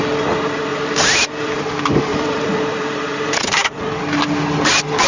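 DeWalt 20V cordless drill/driver running in short spins, about one and three seconds in, likely driving screws into the wood framing. Near the end its trigger is pulsed in quick bursts, three or four a second, each a brief rising whine. A steady low hum runs underneath.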